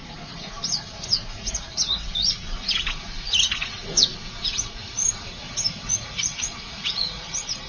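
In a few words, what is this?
sunbird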